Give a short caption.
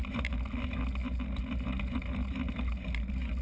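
Wind buffeting a GoPro action camera's microphone on a moving mountain bike, a steady low rumble, with tyre noise and frequent small rattles and clicks from the bike over the track.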